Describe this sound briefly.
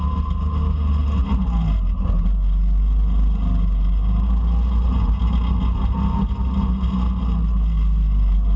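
Go-kart engine running at speed, its pitch rising and falling again and again as the kart accelerates down the straights and slows into the corners, over a heavy steady low rumble.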